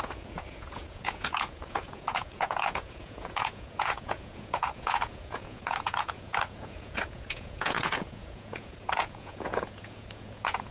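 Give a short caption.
Plastic makeup tubes, pencils and compacts clicking and clattering as they are handled and set down one by one into a clear acrylic organizer.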